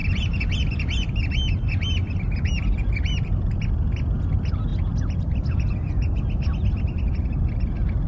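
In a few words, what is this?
bird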